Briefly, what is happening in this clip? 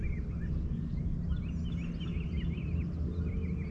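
Small birds chirping in short repeated trills over a steady low rumble.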